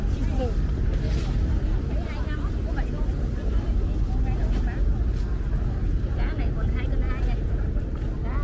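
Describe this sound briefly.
Background chatter of vendors and buyers at a seafood market, with scattered raised voices over a steady low rumble.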